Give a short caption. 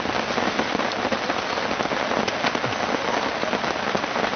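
Steady heavy rain falling, an even wash of sound with a few faint ticks of drops.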